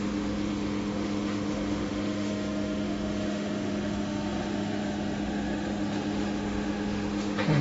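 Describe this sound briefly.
A steady low electrical hum with two even tones.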